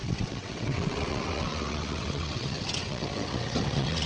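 A motor vehicle's engine idling steadily, with a few faint knocks over it.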